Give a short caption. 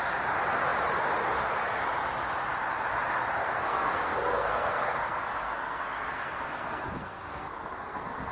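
Jet engines of an Airbus A320-family airliner running loudly as it touches down and rolls out along the runway, a steady rushing roar that swells and eases slowly.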